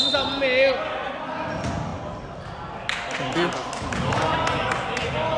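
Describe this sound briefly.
Players' voices echoing in a large indoor sports hall, with a basketball bouncing on the court floor now and then.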